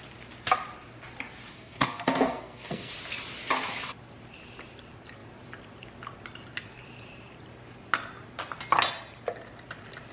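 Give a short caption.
Kitchen handling sounds: scattered knocks and clinks as a glass clamp-lid jar and a wooden salt cellar are handled on a countertop.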